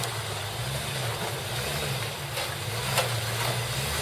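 Jeep Cherokee's engine running at low revs as it crawls forward, its pitch rising and falling a little. A few sharp clicks sound over the engine, the loudest about three seconds in.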